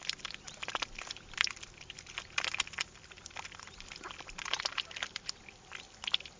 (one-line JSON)
{"title": "Bedřichov dam, Bedřichov, Česko - Ducks", "date": "2020-08-02 17:40:00", "description": "Ducks on the banks of Bedřichov Dam. Sunny warm summer afternoon.", "latitude": "50.82", "longitude": "15.14", "altitude": "774", "timezone": "Europe/Prague"}